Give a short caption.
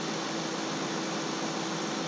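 Steady, unchanging mechanical drone with a constant hum, like a running motor or fan.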